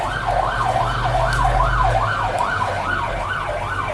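Emergency vehicle siren passing in the street below, wailing rapidly up and down about twice a second, with a low vehicle rumble that swells about one and a half seconds in.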